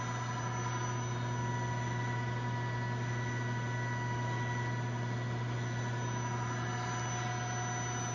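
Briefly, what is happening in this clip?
Mori Seiki Duracenter 5 CNC vertical machining center running under power, its spindle spinning with a steady high whine over a low hum.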